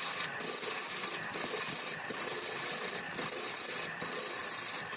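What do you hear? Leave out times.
Gouge cutting into a large block of wood spinning on a lathe.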